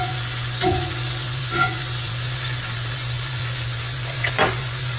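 Butter melting and sizzling in a very hot skillet, a steady hiss, with a sharp clink of metal tongs against the pan about four and a half seconds in.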